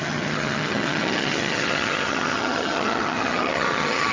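Radio-controlled model jet's turbine engine running as the jet taxis past: a steady jet rush with a thin high whine that slides slightly lower near the end.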